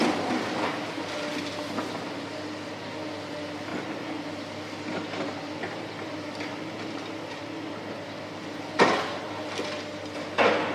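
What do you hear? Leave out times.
Diesel engines of tracked excavators running steadily during demolition of a concrete canopy.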